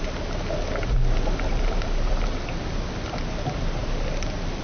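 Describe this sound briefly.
Underwater ambience picked up by a camera in its housing.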